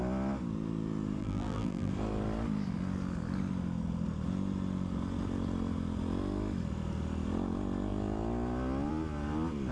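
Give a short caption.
Dirt bike engine running under load, its pitch climbing and dropping again and again as the throttle is opened and shut and the gears change.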